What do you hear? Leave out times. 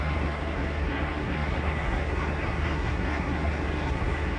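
Nohab M61 diesel locomotive's two-stroke EMD V16 engine idling with a steady low drone.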